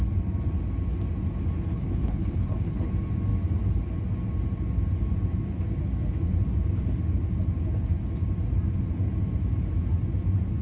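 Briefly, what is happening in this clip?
Jet airliner cabin noise: a steady, loud low rumble of engines and airflow heard from inside the passenger cabin.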